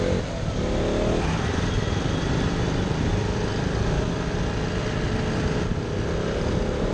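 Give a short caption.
KTM Duke 200's single-cylinder engine running as the motorcycle rides through traffic, over a steady low rumble.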